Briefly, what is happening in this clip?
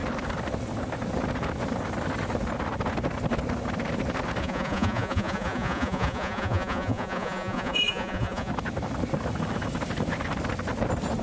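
Bajaj CT100 motorcycle's single-cylinder four-stroke engine running steadily while riding, heard from the rider's position with wind rushing over the microphone.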